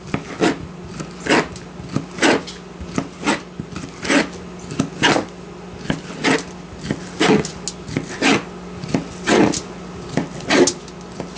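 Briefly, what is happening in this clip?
Kitchen knife chopping smoked sausage into bite-sized pieces.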